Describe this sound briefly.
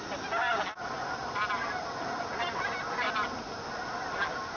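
A flock of geese calling in flight.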